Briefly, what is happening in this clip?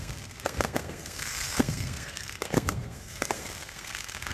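Fireworks display: aerial shells going off in a dense, irregular string of bangs, with crackling between them.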